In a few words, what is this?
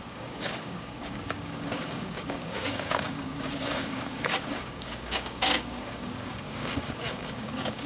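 pliers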